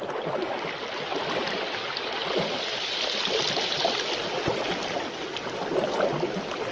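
Swamp water sloshing and gurgling with small splashes, as an anaconda moves through it.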